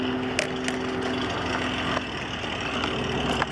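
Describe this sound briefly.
G-scale model VW T1 bus rail car running along garden-railway track.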